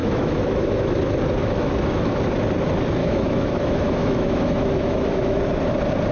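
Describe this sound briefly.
Predator 212 single-cylinder engine on a go-kart running at full throttle. Its pitch climbs slowly as the kart accelerates and is still pulling, under heavy wind noise.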